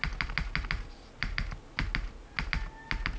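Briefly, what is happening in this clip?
Typing on a walnut-cased Tofu60 mechanical keyboard with factory-lubed Gateron Oil King linear switches, a steady run of fast keystrokes.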